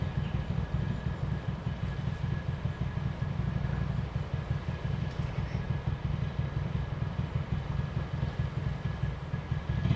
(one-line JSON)
{"title": "Chuanfan Rd., Hengchun Township 恆春鎮 - On the coast", "date": "2018-04-23 06:38:00", "description": "On the coast, Sound of the waves, Birds sound, traffic sound, Dog barking\nZoom H2n MS+XY", "latitude": "21.93", "longitude": "120.82", "altitude": "5", "timezone": "Asia/Taipei"}